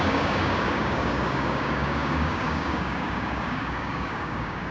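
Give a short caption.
Traffic noise from a motor vehicle passing.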